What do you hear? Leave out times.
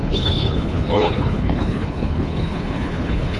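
Steady city road traffic.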